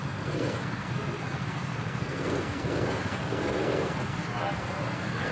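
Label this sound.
go-kart engine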